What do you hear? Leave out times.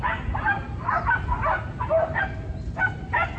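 Civet-hunting dogs barking and yelping rapidly and without a break.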